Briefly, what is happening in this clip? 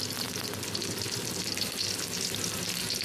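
Sliced shallots and garlic sautéing in hot oil in a wok: a steady sizzle made of many fine crackles.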